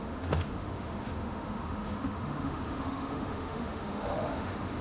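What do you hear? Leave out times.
Steady machine hum with a faint high whine. A few light clicks and knocks break it.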